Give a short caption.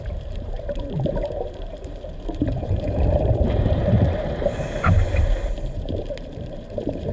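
Underwater sound picked up by a camera.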